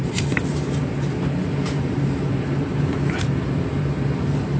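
A steady low mechanical hum, with about four light clicks from a plastic magnetic card holder being handled.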